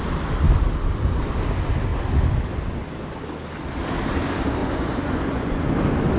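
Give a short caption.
Sea surf washing against a rocky shore, with wind on the microphone and a faint low steady hum beneath.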